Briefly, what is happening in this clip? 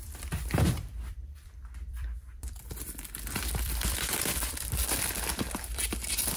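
Packaging being opened by hand.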